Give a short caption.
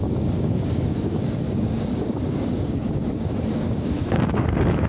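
Strong wind blowing over the microphone with the rush of a rough sea, aboard a ship in a storm.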